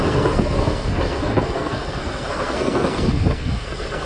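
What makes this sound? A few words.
bicycle riding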